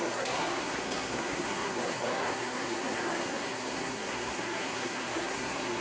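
Steady mechanical hum with two low steady tones and a faint pulsing underneath. Near the end it cuts off abruptly to a louder, even background noise.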